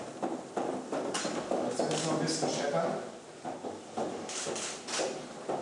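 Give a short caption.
A net bundle of wooden picture frames being dragged over a hard floor, scraping and clattering with many irregular knocks.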